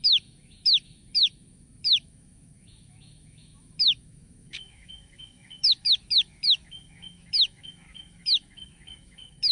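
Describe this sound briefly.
Female common tailorbird giving its fear/alarm call: sharp, high falling chirps, first a quick burst of four or five.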